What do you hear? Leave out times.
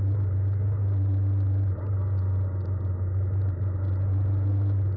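Vehicle engine running on the move.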